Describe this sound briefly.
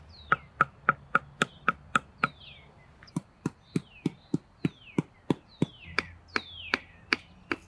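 A wooden stick knocking wooden stakes into the ground.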